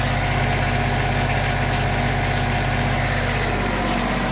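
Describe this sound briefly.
Wacker Neuson light tower generator's engine running at a steady, constant speed, an even hum that holds its pitch throughout.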